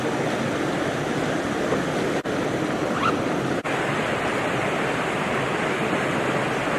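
Mountain stream rushing steadily over rocks and shallow riffles.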